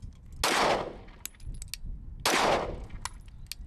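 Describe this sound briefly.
Glock 17 9mm pistol fired unsuppressed with supersonic 115-grain rounds.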